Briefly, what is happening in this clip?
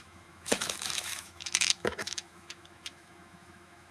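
Hands handling pens, plastic tubes and plastic-bagged supplies in a cardboard box.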